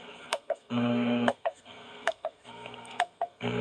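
A 1998 Bose Acoustic Wave CD3000 radio being stepped through its AM presets: a series of short clicks, each followed by a brief, thin snatch of AM station audio before the next change. One snatch about a second in is the loudest and carries a steady pitched sound.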